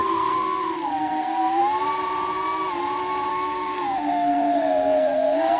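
iFlight MegaBee FPV quadcopter's brushless motors and propellers whining in flight. Several tones slide down and up together as the throttle changes, dipping about a second in and again around four to five seconds before rising near the end.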